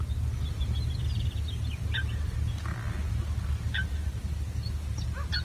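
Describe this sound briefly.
Wild birds calling over open water.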